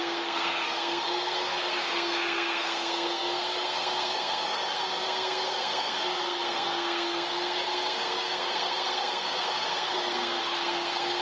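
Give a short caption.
Vacuum cleaner running steadily.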